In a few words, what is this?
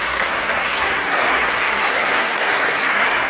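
applause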